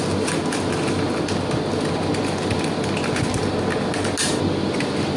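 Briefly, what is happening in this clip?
Scattered light clicks and taps of small objects being handled.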